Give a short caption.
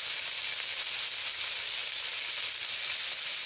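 Pork searing in a very hot cast iron wok: a steady, continuous sizzle of meat frying in oil.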